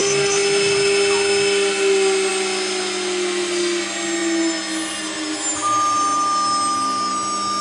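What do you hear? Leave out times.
Spindle of a metal CNC router milling aluminium plate: a steady high whine with cutting noise.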